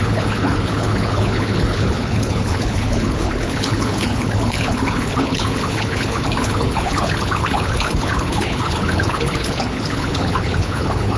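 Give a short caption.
Water dripping and trickling during a wet snowfall, with many small scattered taps, over a steady low hum.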